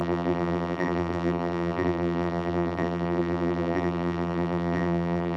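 Tractor running with a steady hum, and a short high beep about once a second.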